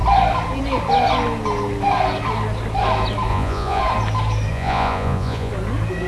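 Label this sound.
bird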